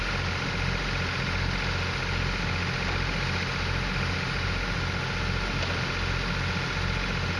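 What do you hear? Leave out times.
Diesel-hauled passenger train rolling past.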